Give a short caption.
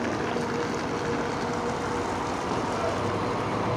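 Scania K410IB coach's 13-litre six-cylinder diesel engine running as the bus pulls away and drives past, its low hum and road noise growing louder.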